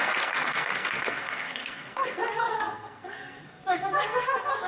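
Audience applauding, fading away over the first two seconds, after which voices are heard talking.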